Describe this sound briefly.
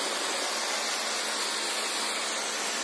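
High-pressure washer jet hissing steadily as it blasts water through the fins of a dirty radiator core, over a steady low hum.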